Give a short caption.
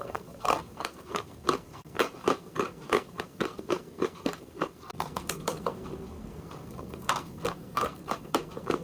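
A lump of Oktavia chalk being bitten and chewed.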